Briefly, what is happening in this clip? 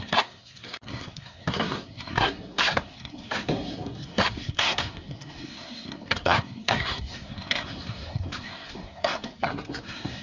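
Steel plastering trowel scraping and slapping wet cement mortar onto concrete: many short, irregular scrapes and knocks as mortar is scooped from the board and spread on the surface.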